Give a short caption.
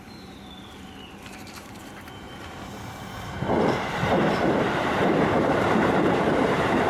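Electric commuter train passing through the station at speed.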